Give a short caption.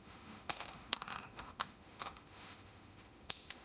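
Pistachio shells cracked open by hand and dropped into a ceramic bowl, with shelled nuts tapped into a glass bowl.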